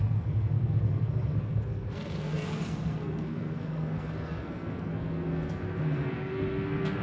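Race car engines running on the circuit: a steady low rumble, then one engine note rising slowly in pitch over the last couple of seconds as a car accelerates.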